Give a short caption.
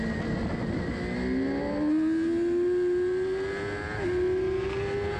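Sport motorcycle engine heard from onboard at speed: the revs drop through a corner.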